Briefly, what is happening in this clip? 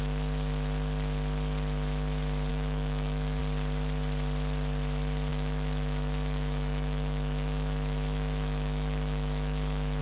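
Steady electrical mains hum with a hiss, a low unchanging buzz that does not rise or fall, typical of a camera's audio line picking up interference. The passing narrowboat is not heard.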